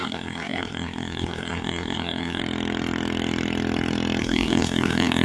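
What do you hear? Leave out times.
A racing boat's engine running at high revs, growing steadily louder as the boat approaches.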